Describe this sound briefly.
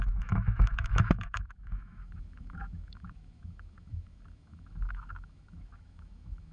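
Water splashing and sloshing loudly.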